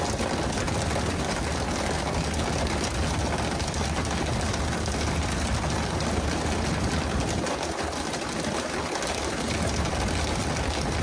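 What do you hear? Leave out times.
Fishing boat's engine running steadily with a low hum under a constant rush of water and spray.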